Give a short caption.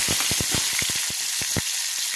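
Hot oil sizzling in a kadai as curry leaves fry in a tempering.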